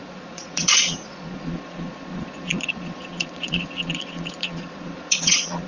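Screwdriver clicking and scraping on the small screws of the metal cover plate of a Nardini Mascote lathe apron, with a sharper knock about a second in and another near the end.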